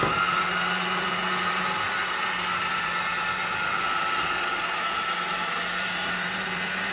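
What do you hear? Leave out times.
Electric hand mixer running steadily with a constant whine while beating wet batter.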